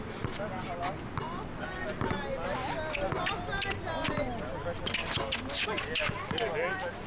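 A basketball being dribbled on an outdoor hard court, a run of sharp bounces, with the voices of players and onlookers around it.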